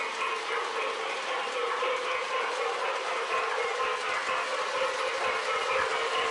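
O-gauge toy train, an MTH RailKing Hiawatha locomotive pulling Lionel passenger cars, running on three-rail track: a steady motor whir and wheel clatter. A whistle toot starts near the end.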